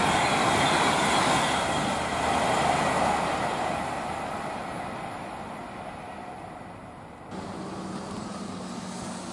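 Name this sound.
train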